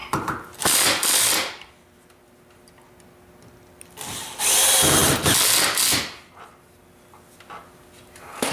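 Cordless drill driving screws into a walnut face frame: two runs, about a second and then about a second and a half, with a short knock near the end.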